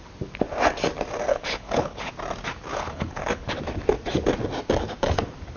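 Scissors cutting a circle out of a sheet of card: a steady run of faint, short snips, two or three a second.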